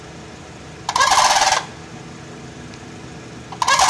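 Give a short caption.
Sandhill cranes calling loudly.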